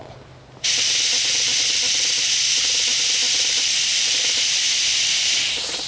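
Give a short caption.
Muriatic acid bottle bomb venting pressurised gas and vapour.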